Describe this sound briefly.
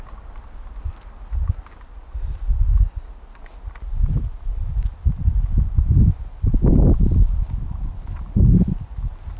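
A hiker's footsteps and walking-pole strikes on rough ground: irregular heavy thuds jolting the pole-held camera.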